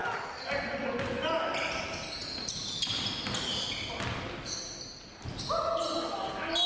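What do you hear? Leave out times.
Basketball bouncing on a hardwood gym floor during a game, with many short sharp impacts, mixed with indistinct shouts and calls from players, all echoing in a large gym.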